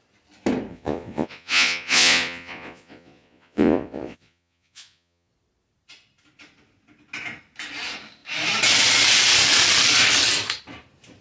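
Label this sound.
impact driver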